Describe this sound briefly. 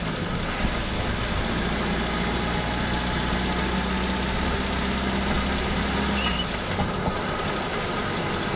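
VAZ-2109 engine running, heard from inside the engine bay while the car is driven. Its pitch rises and falls several times as it revs up and drops back, with a few short knocks.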